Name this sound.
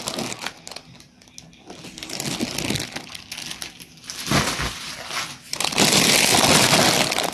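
plastic packaging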